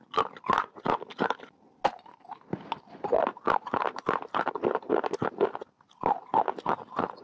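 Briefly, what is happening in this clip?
Close-miked crunching of baked, unglazed terracotta clay bitten and chewed in the mouth. It comes in bursts of rapid sharp cracks separated by short pauses.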